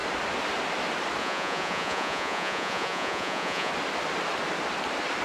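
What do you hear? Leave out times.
Steady, even rushing of a river flowing past a footbridge, unchanging throughout.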